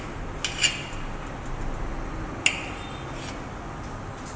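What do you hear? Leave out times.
A kitchen knife cutting through a soft steamed gram-flour cake on a steel plate, the blade making a few light clicks and scrapes against the metal.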